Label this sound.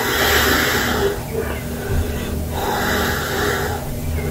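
breathing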